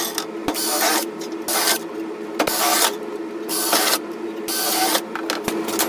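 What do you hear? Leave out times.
Cordless drill boring a row of small holes through thin galvanized steel sheet.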